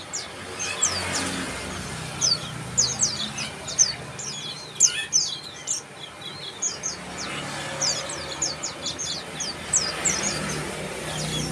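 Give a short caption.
Bar-winged prinias calling: a continuous run of quick, high chirps, many overlapping.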